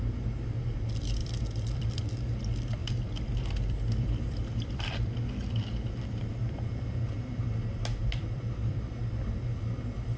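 Watermelon ade squeezed from a spouted pouch and poured over ice in a plastic cup: squishing liquid with scattered crackles and clicks from the ice, over a steady low rumble.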